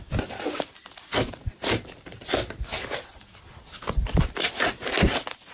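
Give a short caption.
Hands squishing, folding and pressing glossy slime: a quick run of sticky pops and crackles.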